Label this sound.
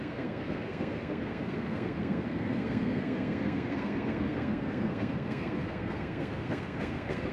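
freight train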